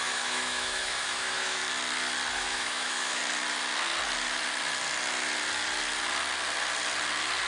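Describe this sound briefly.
Cordless impact drivers, a Flex FX1371 and a DeWalt DCF887, hammering steadily and without a break as they drive 10-inch by 1/2-inch lag screws into stacked OSB subfloor under heavy load.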